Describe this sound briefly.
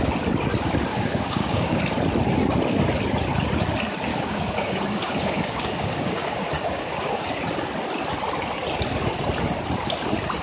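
River water rushing over rocks in shallow rapids.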